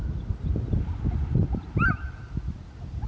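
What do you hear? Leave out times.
A search dog giving short, high yelping barks: a few spaced out.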